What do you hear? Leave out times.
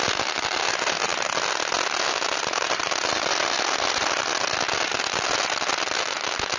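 Ground fountain firework spraying sparks: a continuous dense crackling hiss.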